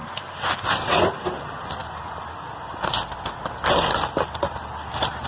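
A child's plastic toy shovel scraping and scooping at dirt, rabbit droppings and dry leaves: faint, irregular scrapes and crunches.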